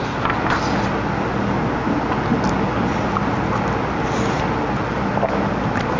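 Audience applauding, a steady dense clapping that stops abruptly.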